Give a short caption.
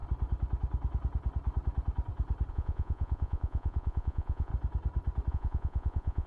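Motorcycle engine running at low revs while riding.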